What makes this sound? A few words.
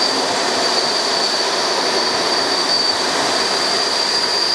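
train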